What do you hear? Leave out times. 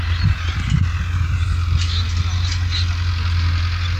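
Small birds chirping in many short, quick calls throughout, with a haze of more distant bird calls beneath and a steady low hum.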